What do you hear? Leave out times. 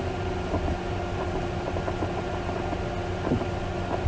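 Steady background hiss with a low electrical hum, the room and microphone noise of a recording setup, with a few faint clicks.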